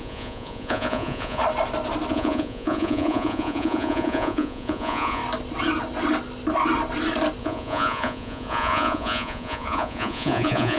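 Irregular scratching and rubbing on a 3D-printed plastic part as glue is spread along its edge, with small sharp clicks of the part being handled.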